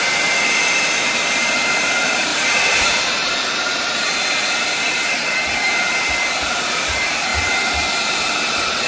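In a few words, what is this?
hair dryer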